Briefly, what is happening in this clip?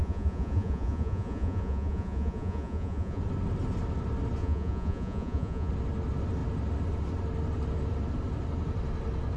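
Diesel locomotive engine running steadily, heard from the cab.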